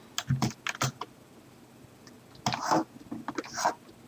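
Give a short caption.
Computer keyboard keys clicking in scattered, irregular single presses.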